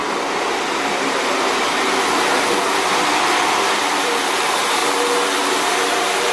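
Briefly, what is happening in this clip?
Two coupled Class 172 Turbostar diesel multiple units running into the platform past the microphone.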